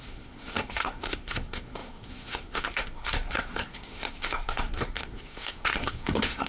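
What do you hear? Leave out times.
A deck of slightly thick tarot cards being shuffled by hand.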